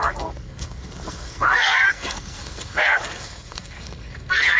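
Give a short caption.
Fighting cats yowling: four loud, drawn-out yowls, the last one wavering up and down in pitch.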